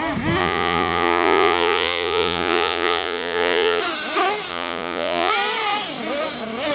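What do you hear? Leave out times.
Small nitro engines of radio-controlled off-road cars revving, their high-pitched whines rising and falling constantly as the cars accelerate and brake, more than one engine at a time.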